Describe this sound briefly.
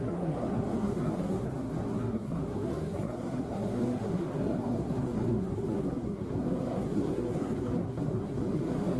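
Loud, steady jet noise from an F-15 Eagle's twin turbofan engines as the fighter climbs away.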